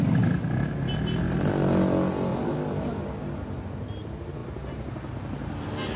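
City street traffic from a film soundtrack: motor vehicles passing. One engine sweeps past with a falling pitch about two seconds in, and another grows louder near the end.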